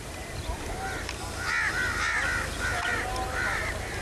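Birds calling in a quick run of short, repeated calls that starts about a second in, with two sharp clicks in between.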